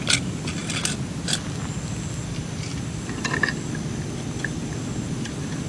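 Scattered light clicks and knocks of a battery camping lantern being handled on a camp table and picked up, over a steady low background hum.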